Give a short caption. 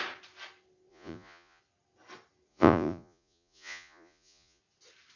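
Irregular knocks and thuds of a knife cutting a pineapple on a cutting board while pieces and a bowl are put down on the table.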